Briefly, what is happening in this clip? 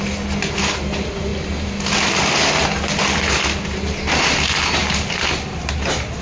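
Newspaper crinkling and rustling under a jackfruit as it is shifted and laid on its side, in several bursts.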